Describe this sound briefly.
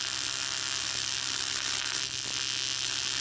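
TIG welding arc on aluminum exhaust tubing, a steady buzzing hiss.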